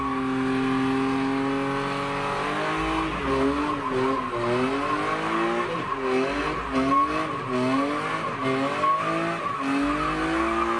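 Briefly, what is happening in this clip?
Car engines revving hard with tyres squealing through drifts and burnouts.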